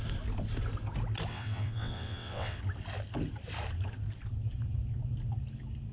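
Steady low mechanical hum of equipment aboard a small fishing boat, with a sharp click about a second in and a soft knock a couple of seconds later.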